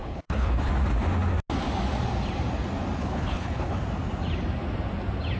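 City street traffic: cars driving past with steady road noise and a low rumble, strongest in the first second or so. The sound cuts out briefly three times.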